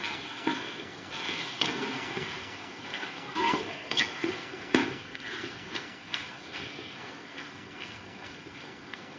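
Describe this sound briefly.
Metal spoon scraping and knocking against a pressure-cooker pot while stirring chicken keema frying in oil, over a steady sizzle.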